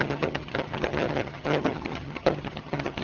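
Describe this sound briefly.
Rain pattering densely on a car's windshield and roof, heard from inside the car as many small irregular taps.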